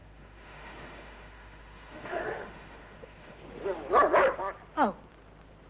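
A dog yelping and whining, with a short cry about one and a half seconds in and a louder run of yelps around three and a half seconds in.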